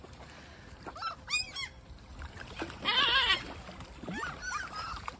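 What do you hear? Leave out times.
A flock of black-headed gulls calling.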